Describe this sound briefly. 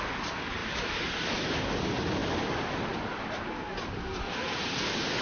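Small waves washing onto a small-pebble beach.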